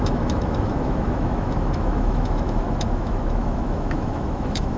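Steady road and engine noise heard inside a moving car's cabin, a low rumble with a few faint, scattered clicks.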